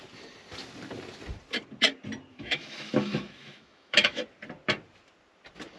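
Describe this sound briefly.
Clicks, knocks and rustles of coffee being made by hand: a foil coffee bag handled, grounds poured into a collapsible pour-over dripper, a steel mug and kettle moved about.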